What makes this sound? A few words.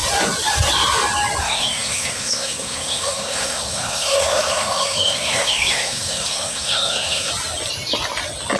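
bird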